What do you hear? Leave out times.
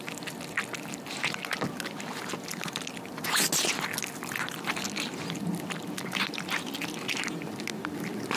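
Cats chewing and crunching carp and dry cat food right next to a small microphone on the bowl.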